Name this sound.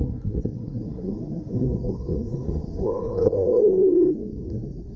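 water slide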